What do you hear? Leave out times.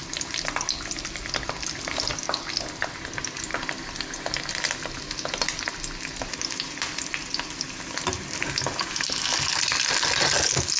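An egg frying in a pan: a steady sizzle with crackles and pops, and occasional taps and scrapes of a spatula against the pan.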